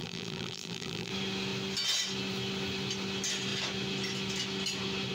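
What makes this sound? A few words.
trowel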